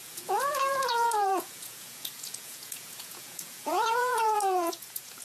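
A kitten meowing twice, each call about a second long, rising and then falling in pitch.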